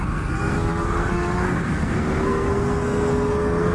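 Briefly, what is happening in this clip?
Ducati Panigale V2's 955cc V-twin engine pulling hard under acceleration on track, its pitch climbing steadily through the revs.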